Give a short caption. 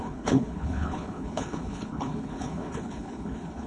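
A patient's leg being flexed and rotated at the hip on a treatment table.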